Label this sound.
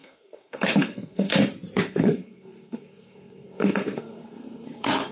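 pouring water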